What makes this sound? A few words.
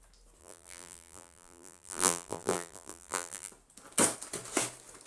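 packaging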